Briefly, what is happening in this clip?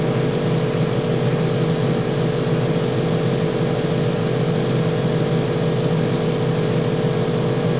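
Steady background hiss with a low, even hum and no distinct events: the room tone of a desk microphone.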